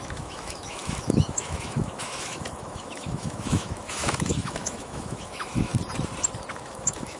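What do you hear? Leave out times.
Small songbirds at a seed feeder: scattered short, sharp chip calls throughout, with a few soft low thumps, over a steady background hiss.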